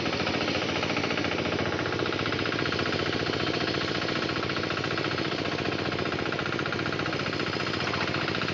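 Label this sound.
engine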